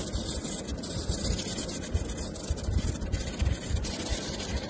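A crayon scribbling rapidly back and forth on paper, a steady dry scratching as an area is coloured in.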